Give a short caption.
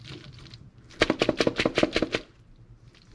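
Stainless steel strainer full of cooked macaroni shaken hard over a sink to drain off the last water.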